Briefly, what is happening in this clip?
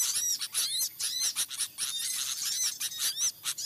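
Bird-lure recording for trapping small birds: a dense chorus of many small birds chirping and twittering rapidly at high pitch, mixed together into a constant noisy din.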